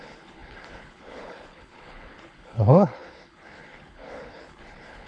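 A mountain bike rolling along a dirt and grass trail, heard as a steady low noise. About two and a half seconds in, the rider makes one brief vocal sound whose pitch rises and falls, the loudest thing in the stretch.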